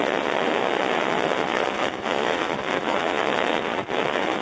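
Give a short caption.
Steady rushing noise of wind and surf at a beach, with no distinct events standing out.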